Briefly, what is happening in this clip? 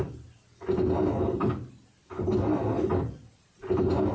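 Samsung front-loading washing machine in its wash cycle.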